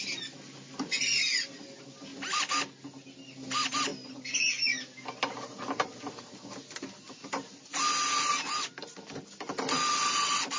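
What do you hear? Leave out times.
Scattered knocks and clicks of hands and clamps on a wooden beam.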